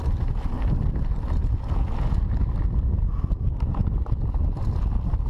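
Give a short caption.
Mountain bike rolling over a loose gravel track: tyres crunching on stones and the bike rattling, under a heavy low rumble of wind on the microphone.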